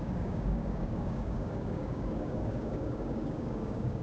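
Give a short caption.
Steady road and engine rumble inside a moving car, with a few light knocks from bumps in the road.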